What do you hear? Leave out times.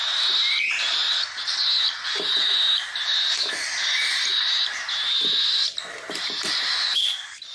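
Cockatiel chicks giving harsh begging calls while being hand-fed formula from a syringe.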